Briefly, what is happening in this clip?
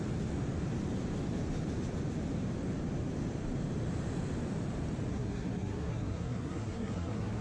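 Steady rush of ocean surf with wind buffeting the microphone.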